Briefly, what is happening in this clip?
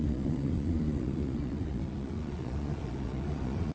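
Steady loud drone of a small propeller aircraft in flight, heard from inside the passenger cabin: engine and propeller noise mixed with airflow.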